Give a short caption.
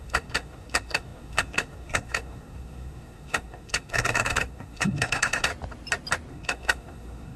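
Small plastic toy clicking.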